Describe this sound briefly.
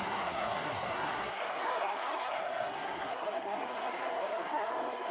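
Toyo Rapid Railway 2000 series electric train running out of an underground station into the tunnel: a steady rushing rumble of wheels and running gear, echoing in the tunnel.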